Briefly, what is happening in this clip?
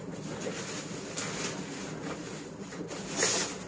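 Plastic bubble-wrap packaging rustling and crinkling as a box is pulled out of it.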